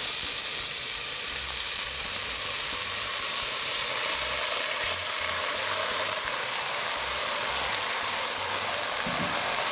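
Soaked carioca beans poured from a plastic bowl into a metal pressure cooker pot: a loud, steady rattling rush of beans falling onto the pot and onto each other.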